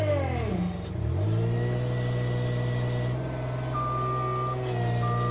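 Bobcat L28 small articulated loader's diesel engine working, its speed sagging and climbing back about half a second in, then running steadily. Near the end its backup alarm beeps twice as the loader reverses.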